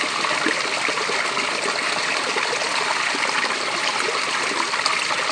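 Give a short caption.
Water running down a small natural waterfall, a steady, even rush with little low rumble.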